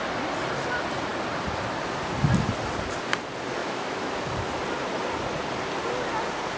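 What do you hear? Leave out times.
Water rushing over a low river weir, a steady even roar, with a few brief knocks and faint distant voices over it.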